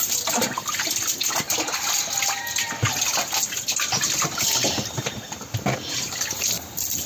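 A cow being milked by hand into a plastic bucket: quick, irregular squirts of milk splashing into the bucket, stopping near the end.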